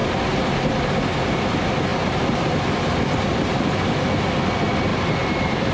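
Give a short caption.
Next Gen Cat D7 bulldozer's diesel engine (Cat C9.3B) running steadily under work, with its steel tracks clattering. A thin high whine wavers a little in pitch throughout.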